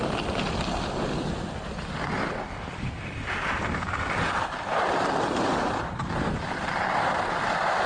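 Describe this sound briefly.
Skis carving and scraping over groomed, packed snow, the scrape swelling and fading with each turn, with wind rushing over the microphone.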